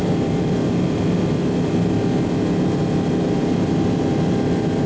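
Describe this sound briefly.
Boeing 777-300ER's GE90-115B turbofan engines at climb power, heard inside the cabin: a loud, steady drone with several steady tones running through it.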